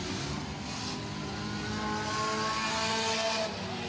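Engines of compact cars racing on a dirt oval, several running at once. About halfway through, one engine revs up, rising in pitch and getting louder for a second or two before dropping away near the end.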